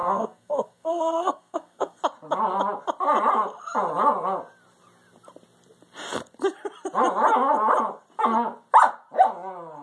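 Dogs vocalizing at each other in play: a long run of short pitched whines and barks that rise and fall, with a pause of over a second about halfway through.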